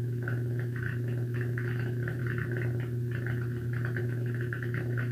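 A steady low electrical hum with an irregular, fluttering patter above it, like a small mains-powered appliance running.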